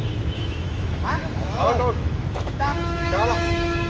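Sharp racket hits on a badminton shuttlecock over a steady low traffic rumble. A vehicle horn sounds for about a second near the end.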